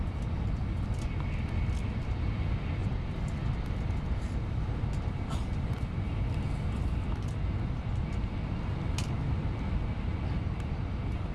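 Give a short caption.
Steady low rumble of a train in motion, heard from inside the passenger car.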